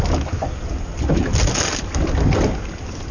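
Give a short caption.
Wind buffeting the microphone and water sloshing against the hull of a boat at sea.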